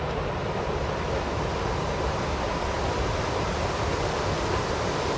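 Steady rushing outdoor noise with a low, flickering rumble.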